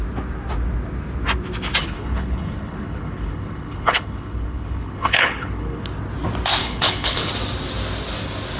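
Small plastic LEGO pieces clicking together and being set down on a wooden table: a handful of sharp clicks and taps, the loudest about five and six and a half seconds in, followed by a short rustle.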